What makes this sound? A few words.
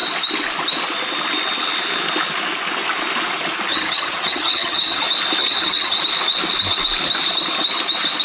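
frog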